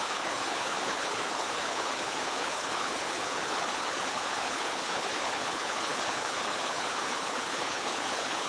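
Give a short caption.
Cascading waterfall on a mountain river, white water pouring over boulders into a pool in a steady, unbroken rush that is bright and hissing rather than deep.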